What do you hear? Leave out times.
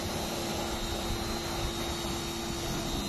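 Ryobi electric pressure washer running steadily, its motor and pump humming under the hiss of a wide 45-degree fan jet of water spraying onto car body panels and a wheel.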